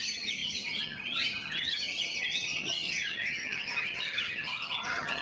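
White-rumped shama (murai batu) singing without a break: a fast, dense run of varied high notes and gliding phrases.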